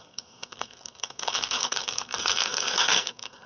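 A foil Magic: The Gathering booster pack wrapper crinkling as it is handled to be opened, starting about halfway through after a few light clicks.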